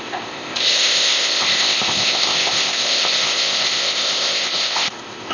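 Vinegar-ground vindaloo spice paste sizzling as it hits hot oil and fried onions in the pan: a steady loud hiss that starts about a second in and cuts off sharply near the end.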